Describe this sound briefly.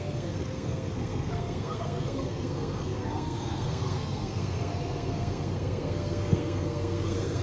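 Aircraft engines running: a steady rumble and rush that grows slowly louder, with people's voices around.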